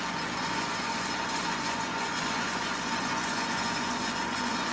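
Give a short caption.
Small electric motor of a toy-train conveyor accessory running steadily, with a constant hum, as it carries barrels up its yellow inclined belt.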